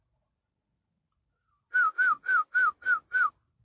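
A quick run of six short, loud whistled notes, each sliding slightly down in pitch, at about four a second, starting about halfway through and lasting about a second and a half.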